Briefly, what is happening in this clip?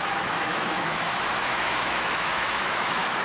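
Jet airliner's engines running loud and steady as the aircraft passes by, with whining tones that slowly fall in pitch.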